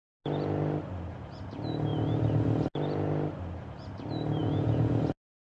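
Zundapp boxer-twin motorcycle engine running on the road, the revs dropping away for a smooth, quiet gear change with no crunch and then picking up again: how a gear change sounds with the clutch separating properly. The same short recording plays twice, with a few bird chirps.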